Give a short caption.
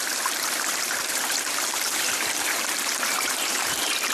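A stream flowing steadily: an even rush of running water with fine trickling and splashing, and little deep rumble.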